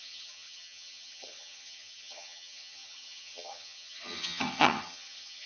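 Someone eating salad with a fork from a metal tray: faint chewing and fork sounds over a steady hiss. A brief, much louder noise with a sharp peak comes about four to four and a half seconds in.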